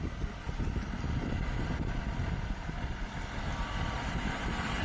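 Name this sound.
lorry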